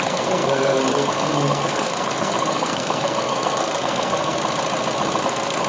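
Ford C-Max 1.6 petrol four-cylinder engine idling roughly with a steady, fast pulse. It is misfiring on cylinders 2 and 3, which are getting no spark.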